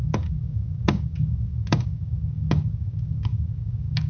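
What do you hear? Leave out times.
Irregular light clicks and scratches from handling a penlight against the egg tub, over a steady low hum.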